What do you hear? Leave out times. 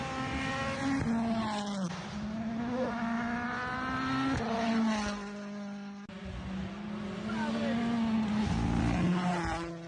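Ford Puma Rally1 rally cars' turbocharged four-cylinder engines revving hard at speed on gravel, the pitch climbing and dropping with each gear change, across several passes that cut abruptly from one to the next.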